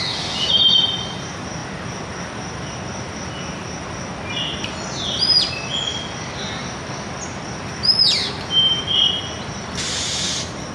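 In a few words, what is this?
birds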